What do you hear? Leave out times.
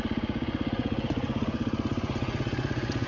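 Husqvarna enduro motorcycle engine heard from on the bike, running at low revs over rough forest trail with the throttle blipped repeatedly.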